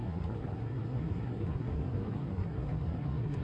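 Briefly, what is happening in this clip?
Airbus A220-300 cabin noise in flight, heard at a window seat: a steady, deep rumble of airflow and its Pratt & Whitney PW1500G geared turbofan engines, with a steady low hum.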